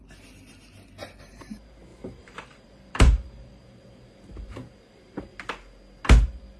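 Light clicks and taps, then two loud thuds about three seconds apart, as a door is swung and knocks against its frame.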